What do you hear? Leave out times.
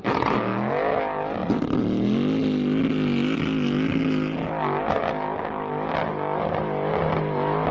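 A 4x4 SUV's engine running at high revs under load as it powers up a sand dune.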